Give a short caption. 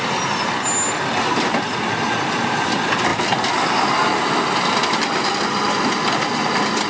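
Automated side-loading garbage truck running as it drives between stops and pulls up to the next carts, its engine steady throughout, with hisses of its air brakes and scattered clanks.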